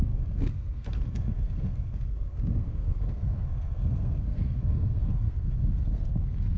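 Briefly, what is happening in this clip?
Wind buffeting the microphone of a moving camera: a loud, steady low rumble, with a few faint clicks over it.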